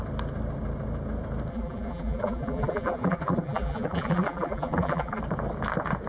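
Stones clattering and knocking against each other as they are tossed by hand off a loaded trailer onto the ground, many sharp impacts in quick succession, over the steady idle of a small tractor's engine.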